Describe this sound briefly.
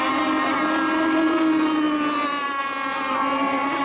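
Radio-controlled racing boats' engines running at high speed.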